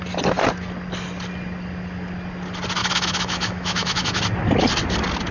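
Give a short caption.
Hand work on small metal parts.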